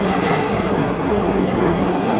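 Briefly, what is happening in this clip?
Moscow metro train running through the station, its heavy rumble steady throughout.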